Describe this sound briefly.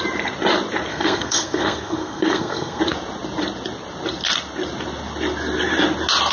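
Dry square crackers crunching as they are bitten and chewed: many irregular crisp crunches.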